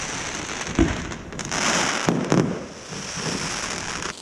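Aerial fireworks battery going off: a sharp bang about a second in, more bangs a little later, and steady crackling between them.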